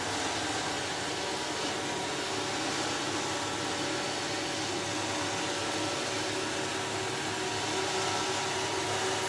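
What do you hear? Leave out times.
iRobot robot vacuum running across a wooden floor: a steady whir of its suction motor and brushes that swells and eases a little as it moves.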